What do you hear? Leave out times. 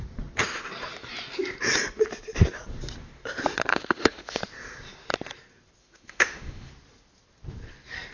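Two people wrestling on a bed and floor: scuffling and rustling, with several heavy thumps of bodies landing, and bursts of laughter.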